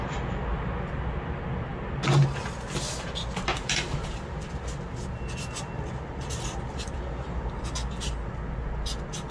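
A thump and a couple of sharp clicks about two to four seconds in, then short scratchy strokes of a felt-tip marker writing on cardboard, over a low steady hum.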